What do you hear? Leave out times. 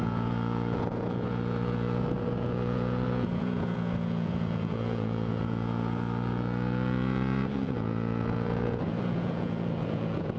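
Yamaha sport motorcycle engine under way, heard from the rider's position.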